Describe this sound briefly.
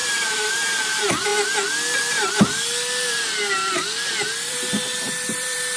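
DeWalt angle grinder grinding a copper block held in a vise.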